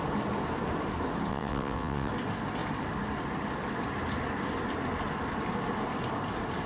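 Water running steadily from a tap in a constant stream.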